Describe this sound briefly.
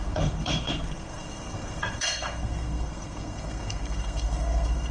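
Chicken and vegetable stew cooking in a stainless steel pot over a steady low hum.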